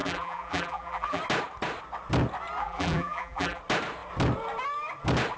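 Repeated slaps and thumps of blows in a scuffle, about two a second, some heavier and deeper than others, with people shouting and crying out between them.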